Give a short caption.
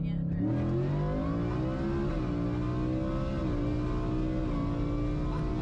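Whipple-supercharged Ford F-150 engine pulling hard at full throttle, heard from inside the cab: the pitch climbs steeply.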